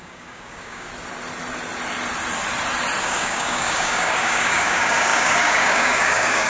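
A bus passing on a wet, slushy road: the hiss of its tyres and its engine swell over several seconds, peak, then fade away.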